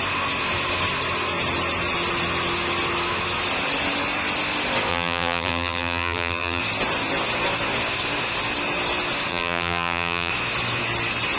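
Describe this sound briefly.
Sport motorcycle engine at track speed, its pitch rising and falling as it accelerates and slows through corners, under heavy wind rush on an onboard microphone.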